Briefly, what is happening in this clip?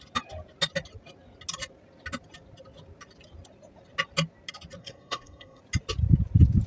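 Thin steel construction rod clinking against the pins and lever of a hand rebar bending jig as it is bent: scattered sharp metallic ticks.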